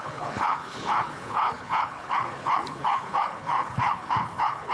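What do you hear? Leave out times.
An HO-scale model steam locomotive's sound decoder is playing exhaust chuffs through its small speaker.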